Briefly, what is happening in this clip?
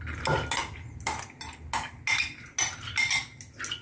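Soaked chana dal being tipped and scraped from a glass bowl into a stainless steel pressure cooker: a run of irregular clinks and rattling scrapes as the lentils drop in and the bowl knocks against the cooker.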